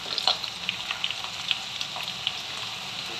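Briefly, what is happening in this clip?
Onion and green capsicum pieces frying in hot oil in a kadhai: a faint, steady sizzle with many small crackles and a few louder clicks while a metal spoon stirs and lifts them.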